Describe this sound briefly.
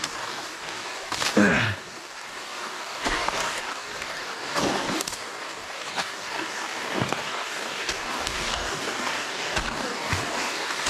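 Creek water rushing steadily through a breach in a beaver dam, with scattered splashes as dam material is pulled out by hand.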